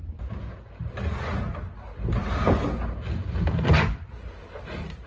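A heavy wooden pallet being shoved along on wooden rollers: scraping and rumbling, with louder knocks about two and a half and three and a half seconds in.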